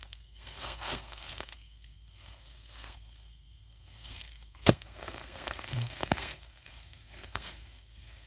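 Irregular crackling and rustling of dry forest leaves and twigs being trodden or handled, with a sharp snap about four and a half seconds in.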